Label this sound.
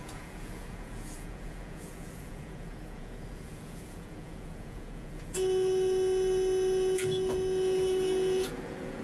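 tram buzzer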